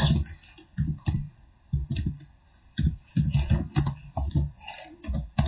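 Typing on a computer keyboard: irregular, uneven keystrokes as a few words are typed.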